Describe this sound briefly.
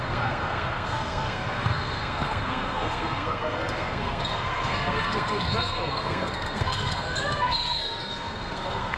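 Indoor basketball game ambience in a large, echoing hall: a basketball bouncing on the wooden court over a steady babble of players' and spectators' voices. Brief high squeaks come in now and then.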